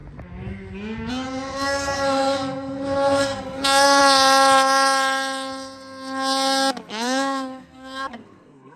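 Snowmobile engine under hard throttle in deep powder: its pitch rises, then holds steady at high revs and gets louder about three and a half seconds in. It cuts off sharply about six and a half seconds in, revs up and down once more, then fades.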